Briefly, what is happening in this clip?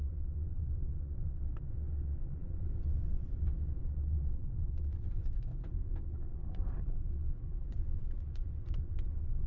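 Car cabin noise while driving on a wet road: a steady low rumble of engine and tyres, with scattered sharp ticks of raindrops hitting the windscreen and roof.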